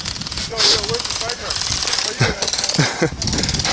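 Airsoft guns firing in rapid full-auto bursts, a fast mechanical rattle, with distant shouting voices.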